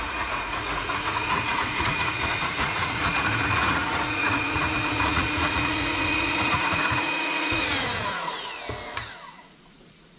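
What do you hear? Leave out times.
Electric hand mixer running steadily at high speed, its beaters whipping egg whites in a glass measuring cup.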